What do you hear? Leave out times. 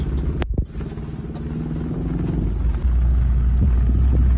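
Open 4x4 jeep driving over a rough lava-gravel track.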